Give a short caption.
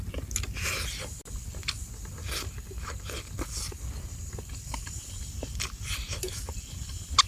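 A person biting and chewing pieces of a crisp fried sausage-and-egg pancake, with many short crunches and crackles throughout. A steady low rumble runs underneath.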